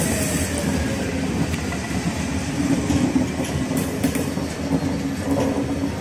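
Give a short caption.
Diesel locomotive running steadily as it hauls passenger coaches slowly out of a siding.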